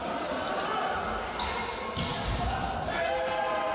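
Indoor volleyball rally: the ball being struck and hitting the court, echoing in a large hall, with players shouting near the end as the point finishes.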